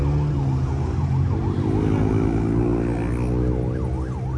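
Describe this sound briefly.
Ambulance siren in a fast yelp.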